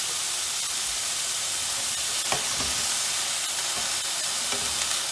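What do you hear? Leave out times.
Raw chicken breast pieces frying in hot oil in a nonstick pan.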